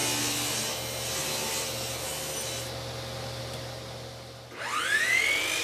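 A bench-mounted shop machine runs steadily while a small walnut spring blank is pushed along its fence through the cut, with scraping wood noise. About four and a half seconds in, a sliding miter saw's motor starts and spins up with a rising whine.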